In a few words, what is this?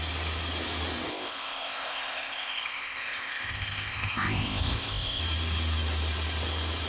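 circular saw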